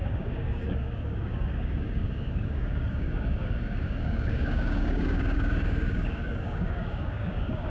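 Outdoor crowd ambience with a steady low rumble and distant voices over a public address. About four and a half to five and a half seconds in, a vehicle engine swells up and fades away.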